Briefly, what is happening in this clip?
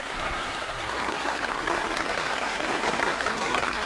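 Steady rain falling on a tent's fabric, an even patter with no single drops standing out.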